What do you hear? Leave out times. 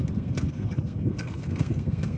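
A bicycle rolling along with its dog sidecar: a steady low rumble of wind and road on the microphone, with constant irregular rattling clicks.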